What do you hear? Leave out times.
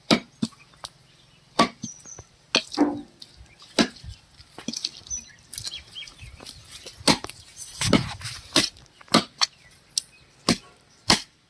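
Large knife chopping country chicken into pieces on a wooden log chopping block.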